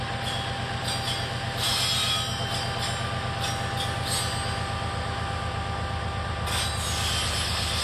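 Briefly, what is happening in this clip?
BNSF diesel locomotives hauling a rock train at slow speed: a steady low engine drone, with thin high squeals of the wheels on the rail and scattered clicks and clanks from the wheels.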